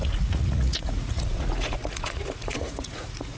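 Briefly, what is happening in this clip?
Close-miked chewing and mouth smacks of someone eating a cucumber salad with boiled eggs and fresh herbs: a stream of short, sharp clicks and wet smacks.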